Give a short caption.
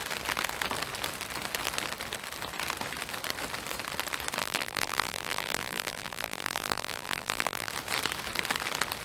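Steady spring rain falling: an even hiss made up of many small, closely spaced drop hits.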